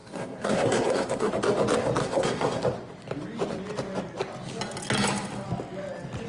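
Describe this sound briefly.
Packaging being handled and opened by hand: rubbing and scraping.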